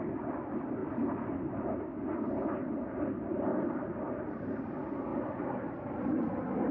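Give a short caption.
Military jet fighter flying over with its afterburner lit.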